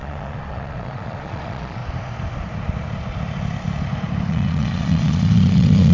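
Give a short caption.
Freshly rebuilt Desert Aircraft DA-120 two-stroke gas engine of a large RC aerobatic plane running at low throttle through a canister exhaust, a steady low drone.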